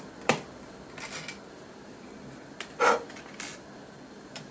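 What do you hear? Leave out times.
Screwdriver working small screws out of a laptop's silver metal panel: a few scattered light clicks and short scrapes of metal on metal.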